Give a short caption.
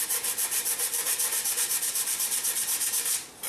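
Sanding block rubbed back and forth along a thin balsa vertical tail to fair it in.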